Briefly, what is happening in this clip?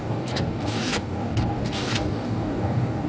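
A run of short scraping rubs as the potter's foot pushes against the rim of a large foot-spun potter's wheel to keep it turning.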